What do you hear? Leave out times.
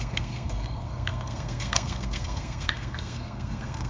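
Square of origami paper being folded by hand: faint, scattered crinkles and creasing clicks as its flaps are opened and pressed flat, over a low steady hum.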